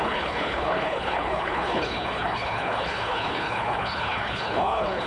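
Wrestling studio crowd shouting and yelling over a steady din, with single voices rising and falling above it, loudest about four and a half seconds in.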